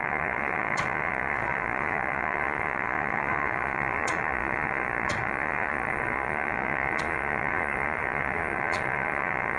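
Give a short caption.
Steady hiss from a Yaesu FT-847 receiving upper sideband on 432 MHz, with the four-Yagi EME array peaked on the sun: the hiss is solar noise raising the receiver's noise floor. The hiss is cut off above the sideband filter's passband, with a few faint ticks scattered through it.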